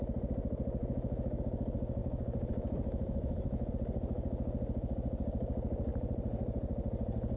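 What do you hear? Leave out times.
KTM 690 Enduro R's single-cylinder four-stroke engine, fitted with a Wings exhaust, running under way at a fairly steady pace.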